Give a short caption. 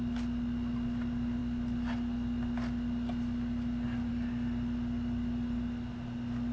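A steady low electrical hum, one unchanging tone, with a few faint clicks from handling the handlebar grips and their bagged parts.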